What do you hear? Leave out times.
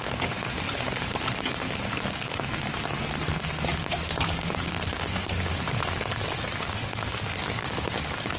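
Steady rain, with many single drops landing close by.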